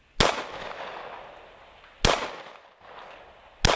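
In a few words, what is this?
pistol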